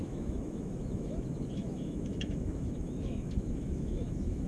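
Steady low rumble of open-air background noise, with small birds chirping now and then.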